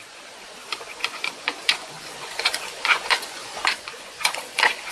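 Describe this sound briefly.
Irregular small clicks and crackles as hands twist motorcycle wiring together, joining the ground wires.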